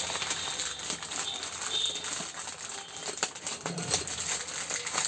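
A small plastic bag crinkling and rustling as it is handled, in irregular crackles.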